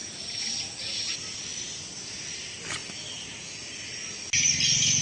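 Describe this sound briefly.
Tropical insects, crickets or cicadas, chirring in a continuous high-pitched chorus.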